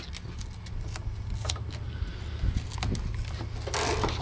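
Filament strapping tape being handled and pressed onto the foam body of an RC plane, with scattered light crinkles and taps, then a louder rip of tape off the roll near the end. A steady low rumble runs underneath.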